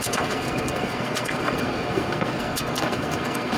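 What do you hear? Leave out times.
Scattered light knocks and clicks of a veneered board being lifted and handled on a wooden workbench, over a faint steady hum.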